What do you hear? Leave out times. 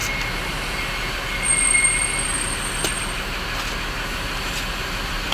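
Cardboard packaging being cut with a box cutter and torn open, over steady background noise.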